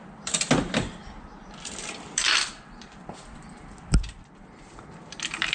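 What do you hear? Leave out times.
Steel lifting chain clinking and rattling against the engine as it is handled.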